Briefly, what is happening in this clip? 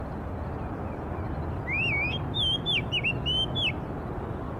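Oriental magpie-robin singing.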